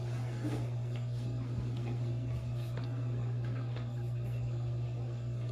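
Steady low hum of a quiet kitchen, with a few faint small clicks and taps scattered through it.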